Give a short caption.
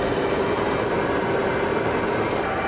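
Steady in-flight aircraft engine drone, a constant noise with a steady hum through it, as heard from the camera aircraft.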